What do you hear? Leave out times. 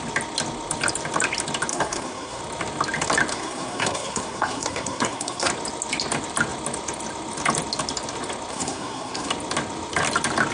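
Water dripping and splashing irregularly into a plastic tub fed by hoses, small sharp drops at uneven intervals, with a faint steady tone underneath.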